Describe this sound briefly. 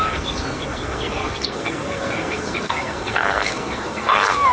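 Poultry calling.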